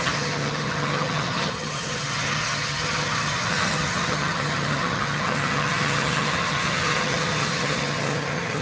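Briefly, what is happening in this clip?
Semi-truck diesel engines.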